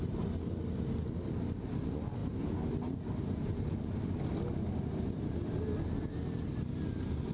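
Motorcycle engines idling steadily, the rider's own Yamaha XJ6 inline-four among a crowd of running bikes.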